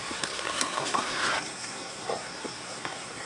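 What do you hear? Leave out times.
Stone muller worked over a flat grinding stone (shil-nora) to grind a paste.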